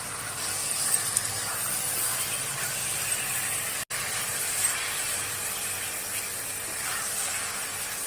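Paneer and shredded vegetables frying in a nonstick wok, a steady sizzle as a wooden spatula stirs and turns them, with a low steady hum underneath. The sound drops out for an instant a little over three and a half seconds in.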